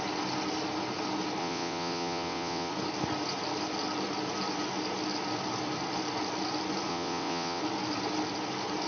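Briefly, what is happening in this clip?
Washing machine filling for the pre-wash: water rushing in through the detergent drawer with a steady hiss.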